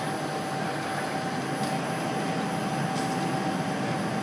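Milling machine running with a steady hum and a constant high whine while its table is traversed out, with a couple of faint ticks.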